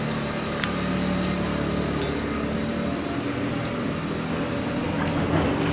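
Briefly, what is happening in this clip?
A steady low mechanical hum, even throughout, with a few faint clicks.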